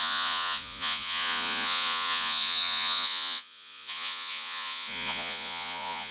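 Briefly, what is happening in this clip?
An electric disc sander grinds a wooden machete sheath with a loud rasping hiss, broken by a few short gaps.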